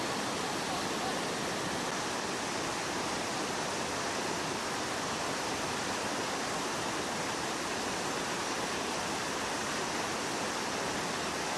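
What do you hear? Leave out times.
Whitewater rapids in a steep boulder creek: a steady rush of water tumbling over rocks, even and unbroken throughout.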